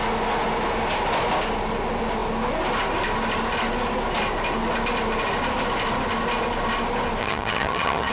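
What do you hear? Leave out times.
Fishing boat's engine and deck machinery running steadily and loud, with a constant drone and frequent light clicks and knocks.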